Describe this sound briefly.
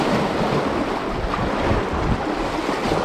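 Wind buffeting the microphone over sea waves washing against rocks, a steady rushing noise with a gusty low rumble.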